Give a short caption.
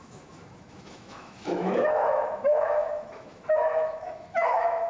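Dog barking over and over in quick runs of several barks.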